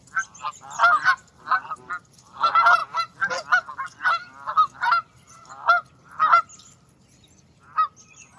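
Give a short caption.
A flock of Canada geese honking, many short honks overlapping in rapid bursts.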